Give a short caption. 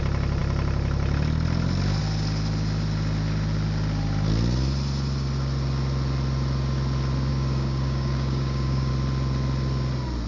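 Diesel tractor engine running, its pitch rising and falling as it is revved.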